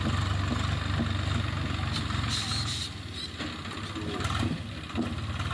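Swaraj tractor's diesel engine running steadily while driving a rotary tiller, its low hum dipping a little mid-way. A single sharp click about five seconds in.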